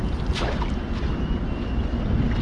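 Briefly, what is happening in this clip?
Wind buffeting the microphone throughout, a loud steady rumble, with scattered short knocks and rustles as a nylon cast net is handled and gathered at the water's edge.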